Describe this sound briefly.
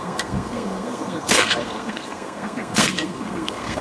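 Air rifle shots: about eight sharp cracks at irregular intervals.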